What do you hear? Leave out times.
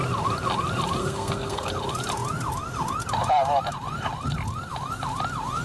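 Police car siren on a rapid rising-and-falling yelp, heard from inside a patrol car in pursuit.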